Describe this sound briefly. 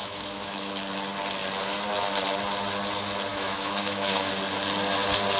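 Two EGO battery-powered self-propelled lawn mowers running, their electric motors humming steadily while the spinning blades cut through tall, dense grass with a rushing hiss. The sound grows gradually louder as the mowers come closer.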